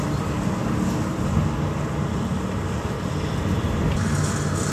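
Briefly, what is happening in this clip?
Catamaran passenger ferry's engines droning steadily as it passes, a low even rumble with faint steady hum tones.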